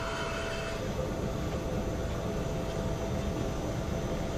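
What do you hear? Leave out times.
CNC vertical mill running a drilling cycle: the spindle turning a twist drill that feeds steadily down into a metal block, a constant machine noise.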